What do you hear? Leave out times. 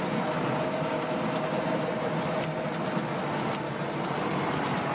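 Massey Ferguson 168 tractor's four-cylinder diesel engine running under load while a McCormick International small square baler works behind it, its pickup and plunger clattering in a fast, continuous mechanical rattle.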